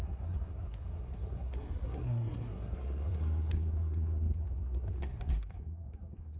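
Car in motion heard from inside the cabin: steady low engine and road rumble, with a hiss of tyre and traffic noise as heavy trucks pass close by that fades about halfway through. A couple of sharp clicks about five seconds in.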